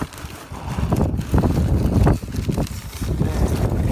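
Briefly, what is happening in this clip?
Wind noise on the microphone, rising and falling in gusts, with the crinkle of a plastic bin liner as a hand rummages through a litter bin.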